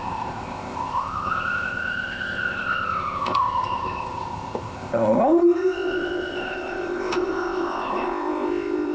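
A wailing siren rising and falling slowly, and about halfway through a German shepherd starts howling along with it: one long howl that rises briefly and then holds at an even pitch.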